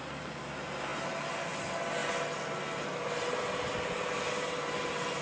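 Tractor loader's engine running steadily, a continuous drone with a steady hum through it.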